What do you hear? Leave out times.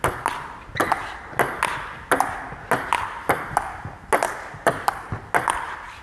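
Table tennis rally on a Joola 2000-S table: a steady run of sharp clicks.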